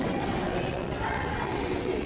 Campolide, Portugal - Jogo da bola
Jogo de futebol gravado no campo do Liberdade Atlético Clube, no Bairro da Liberdade, Lisboa.